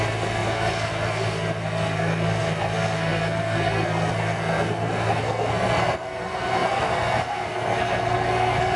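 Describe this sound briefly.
Bobcat 873F skid steer's Kubota four-cylinder turbo diesel running continuously, with a steady whine over the engine note.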